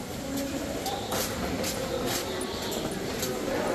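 Footsteps of a group on cave stairs, irregular short knocks about every half second to second, over a steady background of people's murmuring voices.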